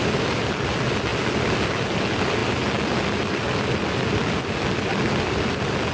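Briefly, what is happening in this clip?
Heavy rain falling, a dense, steady hiss.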